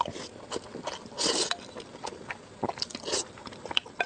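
Close-miked chewing of a mouthful of rice and stir-fried chili peppers, with wet mouth clicks and smacks throughout and two louder, squelchier bites about one and a half seconds and three seconds in.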